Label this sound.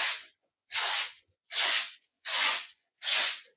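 broom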